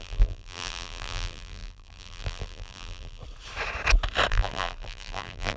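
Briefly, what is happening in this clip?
Foil emergency blanket and plastic sheeting crinkling and rustling as they are handled right by the camera, with a few low knocks.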